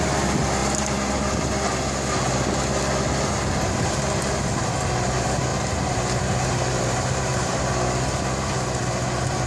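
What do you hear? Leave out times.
Kubota tractor's diesel engine running steadily under load as it pulls a tillage implement through dry soil.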